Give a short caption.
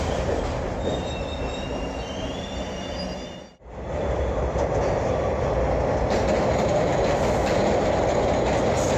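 New York City subway 6 local train of R62A cars running on the Pelham Line. The wheels and motors make a steady loud rumble with clickety-clack over the rail joints.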